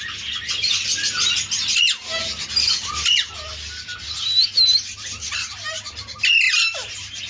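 Alexandrine parakeet screeching loudly, several sharp calls that drop in pitch, with raspy chatter and a couple of short whistles between them: contact calling for an absent owner, which the owner takes as the bird shouting angrily for 'papa'.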